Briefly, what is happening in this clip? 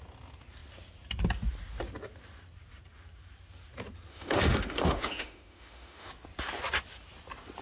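Plastic interior door trim panel of a 2013 Kia Optima being pried and pulled off the door: its retaining clips pop loose and the panel knocks against the door in a series of separate thunks and clatters.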